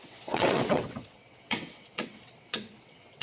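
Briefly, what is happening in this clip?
Machete chopping green bamboo: a stretch of rustling, swishing leaves.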